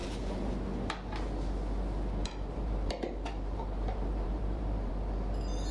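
A few sharp clinks and knocks of a pan and a glass bowl against a ceramic plate as food is set down and the bowl is lifted, over a steady hiss and low hum. A bright chime starts near the end.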